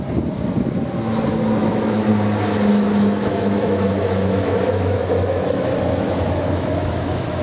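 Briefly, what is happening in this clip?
Propeller aircraft engines droning as a formation flies over: a steady low hum with slowly sweeping higher tones.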